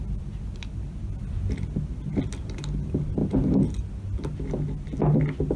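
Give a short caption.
Hard chunks of cocoa butter being picked out of a glass jar and set on a metal spoon: faint scraping and tapping.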